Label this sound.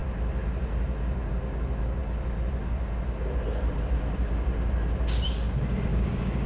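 diesel locomotive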